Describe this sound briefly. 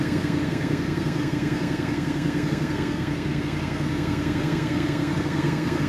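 1988 Honda VFR750 RC24's 748 cc V4 engine idling steadily while its four carburettors are vacuum-synchronised and the idle mixtures adjusted.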